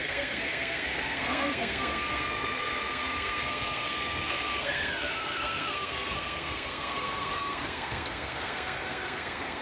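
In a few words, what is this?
stream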